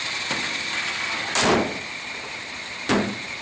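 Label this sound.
car door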